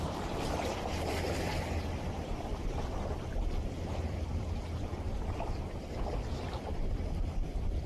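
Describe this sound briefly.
Outdoor wind and water noise over a steady low hum.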